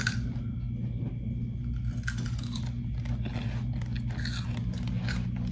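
A raw celery stick being bitten and chewed, with crisp crunches scattered through the chewing, over a steady low hum.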